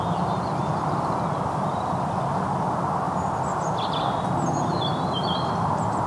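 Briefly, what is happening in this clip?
Shallow stream running steadily over stones, a constant rushing noise, with short high bird chirps now and then.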